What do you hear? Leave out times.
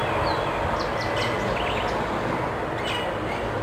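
Steady outdoor background rumble and hiss.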